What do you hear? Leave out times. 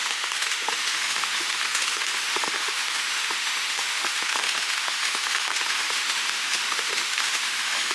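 Steady patter of rain.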